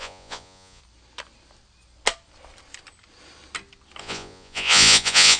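A few light metallic clicks, then about five seconds in a cordless impact wrench with a 36 mm socket hammers for just over a second on a front CV axle nut, breaking it loose.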